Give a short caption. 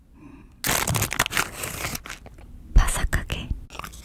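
Close-miked ASMR sounds of Ritz crackers and their plastic sleeve pack.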